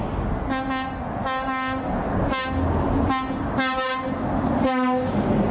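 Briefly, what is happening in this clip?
Trucks and cars passing on a road with a steady traffic rumble, and a truck's air horn sounding about six short blasts, followed soon after by a few more.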